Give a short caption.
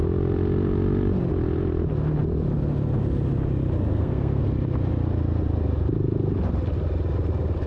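Honda TRX400EX ATV's single-cylinder four-stroke engine running at trail speed, the revs rising and falling with the throttle.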